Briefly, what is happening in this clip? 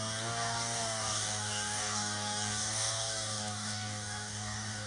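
Engine of a crop-spraying machine running steadily, its pitch wavering slightly under the load of the spray pump.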